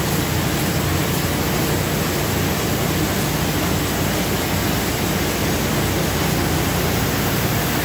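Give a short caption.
Two-ply flat-handle paper bag machine running: a loud, steady machine din with a low hum and no separate strokes standing out.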